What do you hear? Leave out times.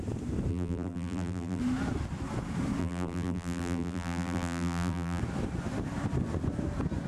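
Wind buffeting the microphone in a steady, rumbling rush.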